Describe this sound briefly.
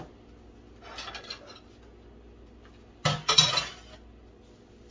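Metal kitchen tongs clinking and tapping against dishes while garnishing a bowl of chicken adobo with cilantro: single sharp clinks.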